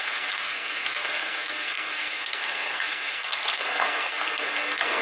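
Scattered light clicks and taps, irregular and spread throughout, from hands handling small screws and parts on a laptop's metal chassis.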